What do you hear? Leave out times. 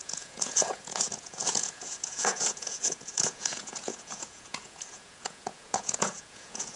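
Cardboard jigsaw puzzle pieces handled by a toddler's hands, sliding and tapping on a foam play mat: irregular light scrapes and clicks.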